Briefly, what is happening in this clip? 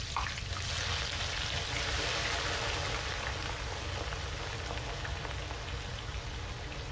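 Sliced red onions dropped into hot oil and frying, a loud sizzling hiss that starts all at once and slowly eases off as they are stirred in the pot.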